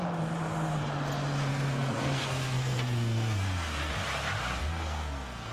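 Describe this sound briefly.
Honda Civic rally cars' four-cylinder engines revving hard on a snowy stage, in several passes joined by cuts.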